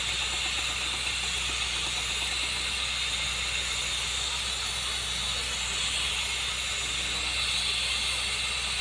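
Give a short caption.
Water-well drilling rig running steadily while boring a tube well: a continuous hiss over a low, even engine drone.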